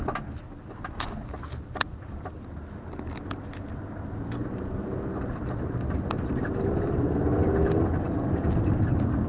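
Cabin sound of a 2020 Toyota RAV4 driving off-road on a sandy, stony dirt track: a steady low tyre and suspension rumble with scattered ticks and knocks. The engine note rises from about five and a half to eight and a half seconds in, and a heavier thump comes near the end.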